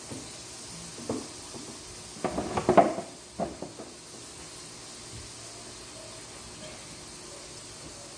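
Steady sizzling from food cooking on an electric grill pan, with a burst of dish and utensil clatter about two and a half seconds in and a few more knocks just after.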